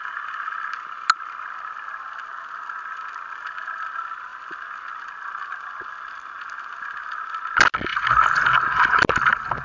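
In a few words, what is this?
speargun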